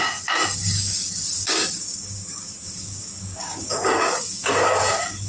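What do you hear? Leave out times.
Metal spoon scraping and clinking against a metal cooking pan as food is stirred while it fries, in irregular strokes with a few sharp clinks, over a steady faint sizzle.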